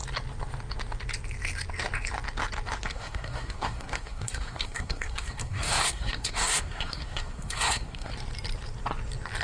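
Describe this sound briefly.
A person chewing and crunching food close to the microphone.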